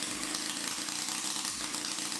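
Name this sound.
rotary engine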